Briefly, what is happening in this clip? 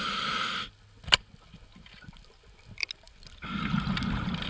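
Scuba diver breathing through a regulator underwater.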